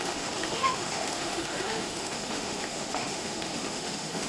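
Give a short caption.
Thick creamy sauce with calamari and potato bubbling as it simmers in a frying pan, stirred with a wooden spatula that gives a few light knocks against the pan.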